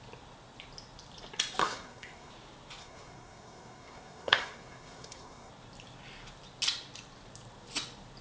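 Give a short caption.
Close-up eating sounds: a person chewing, with wet mouth smacks and finger licking heard as about ten sharp clicks scattered through.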